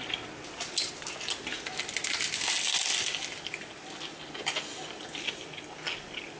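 A man chewing a mouthful of cheeseburger with faint, scattered mouth clicks. He bites into the burger again about two and a half seconds in, the loudest moment.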